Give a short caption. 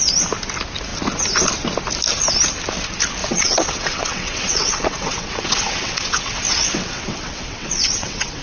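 Eating by hand from a dried palm-leaf sheath: fingers mixing rice and curry against the leaf and chewing, giving scattered clicks and small smacks.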